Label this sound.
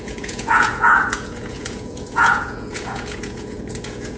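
dishes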